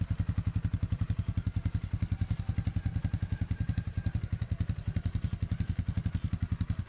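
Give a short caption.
Small off-road vehicle engine driving slowly along a trail, with a rapid, even chugging beat.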